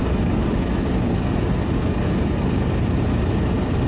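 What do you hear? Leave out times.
Steady low rumble of heavy diesel engines with a faint even hum in it, unchanging throughout.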